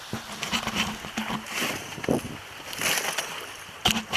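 Sea water sloshing against the hull of a small fishing boat, in uneven swells, with a few sharp knocks near the end.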